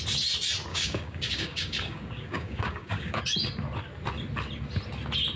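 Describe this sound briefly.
A metal spoon and hand stirring chopped leafy vegetables in a plastic basin: irregular clicks, taps and rustling. Small caged parrots chirp and squawk in short bursts several times.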